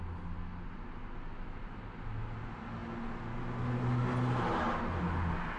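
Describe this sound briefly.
A car driving, heard from inside the cabin: steady engine and road noise.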